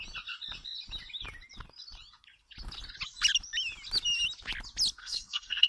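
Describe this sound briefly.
Oriental magpie-robins calling in a rapid run of short chirps and chattering notes that rise and fall, thickest in two loud spells, with scattered clicks and knocks among them.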